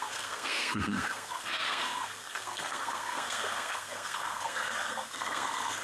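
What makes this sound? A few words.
bird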